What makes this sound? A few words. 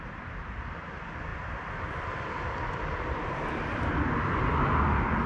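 engine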